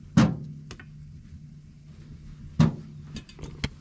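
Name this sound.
knock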